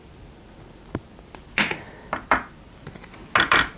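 Several light taps and knocks of a plastic jar of white embossing powder being shaken and tipped over inked cardstock above a plastic tray, starting about a second in, with the loudest ones near the middle and the end.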